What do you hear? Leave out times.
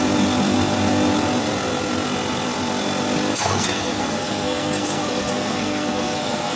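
Hydraulic press's electric motor and pump running with a steady hum, with a few metal knocks and clanks from the dies.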